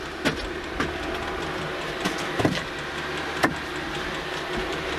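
Sharp knocks and clunks of split firewood logs being carried in and set down, about half a dozen, over a steady low engine-like hum.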